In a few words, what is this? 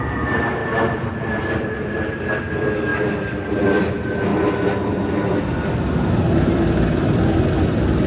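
engine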